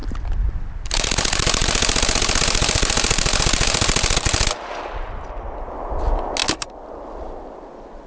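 Drum-fed Thompson M1928 submachine gun firing one long full-auto burst of about three and a half seconds, which stops abruptly. Echo trails off after it, and two sharp clicks come about two seconds later.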